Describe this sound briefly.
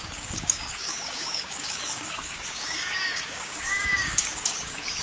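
Wild forest birds calling with many quick, high arched chirps, over a steady trickle of water running between rocks.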